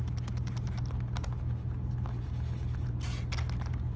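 Stacked poker chips in a paperboard chip box clicking lightly against each other and the insert dividers as fingers push on the stacks to test how snugly the box holds them: a run of small clicks in the first second and a half, then a brief scraping rustle near the end.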